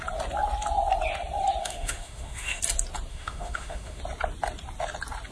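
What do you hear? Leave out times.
Baby macaque chewing a peeled orange: a run of small, wet chewing clicks.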